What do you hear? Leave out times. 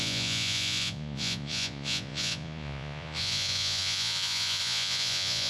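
Power ratchet spinning bolts in, in repeated bursts: a few short ones.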